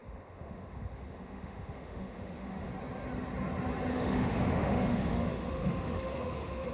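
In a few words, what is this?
freight train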